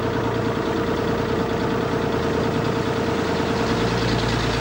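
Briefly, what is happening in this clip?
Small river cruising boat's engine running steadily, a drone of several steady tones.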